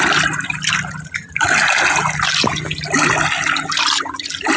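Water splashing and lapping against a small boat's hull in irregular bursts, over a faint steady low hum.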